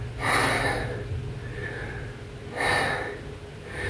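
A woman's faint breathing while she pulses in a wide squat: two soft breaths, one about half a second in and one near three seconds, over near silence.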